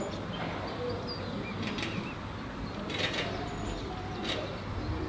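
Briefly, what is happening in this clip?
Outdoor urban ambience.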